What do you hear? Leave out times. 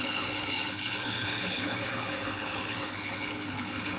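JET JSSG-10 wet grinder running while a wood-handled turning tool, held in a jig, is ground on its wet stone with a steady rasping over the motor's hum.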